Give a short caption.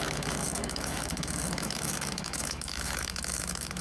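Roller tip of a white cane rolling steadily over a concrete sidewalk as the user walks: a constant scraping noise dotted with many sharp clicks.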